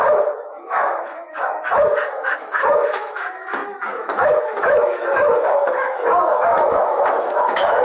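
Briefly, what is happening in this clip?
Dogs barking in an animal shelter's kennel block: a near-continuous run of barks from several dogs.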